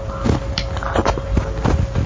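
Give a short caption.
Mouth sounds of a child eating rice and dal by hand: chewing, lip smacks and small wet clicks, with fingers working the rice on the plate.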